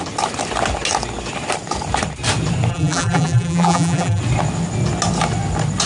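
A metal spoon stirring fried soya chaap pieces through yogurt in a stainless steel bowl, giving irregular clicks and scrapes of spoon on steel. A steady low hum sets in about two seconds in.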